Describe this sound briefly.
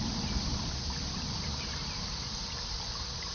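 A steady, high-pitched insect chorus.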